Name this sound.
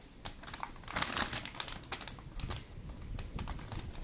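plastic bag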